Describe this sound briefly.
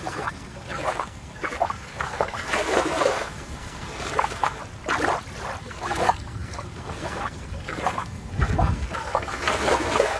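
Small waves lapping and splashing against a rocky shore in soft, irregular surges, over a steady low rumble of wind.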